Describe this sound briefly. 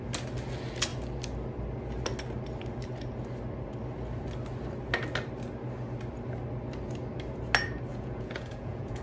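Cordless impact wrench hammering on the threaded rod of a coil-spring compressor fitted to a car's front strut.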